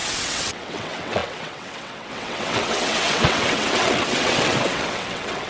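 A burst of TV-static white noise that cuts off sharply under a second in, then sea waves washing on a rocky shore, swelling in the middle and easing toward the end.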